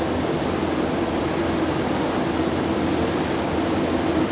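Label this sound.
rushing noise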